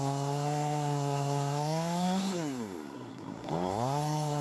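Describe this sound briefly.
Husqvarna 445 two-stroke chainsaw with a ripping chain running at high revs under load, ripping a log lengthwise in a chainsaw mill. The engine note wavers slightly.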